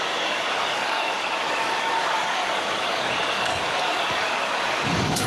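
Steady background murmur of a hockey arena crowd, swelling a little near the end, with one brief click.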